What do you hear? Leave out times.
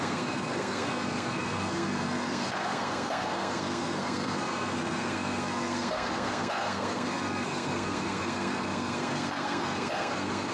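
Chocolate depositor line with biscuit feeder and press running: a steady machine whir.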